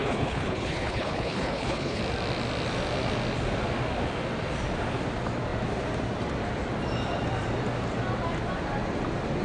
Sao Paulo, Mercado Municipal, restaurants upstairs